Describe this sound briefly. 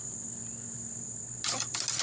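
Ramrod scraping and clicking in the barrel of a CVA Hawken black powder rifle as a tight-fitting patched ball is pushed down.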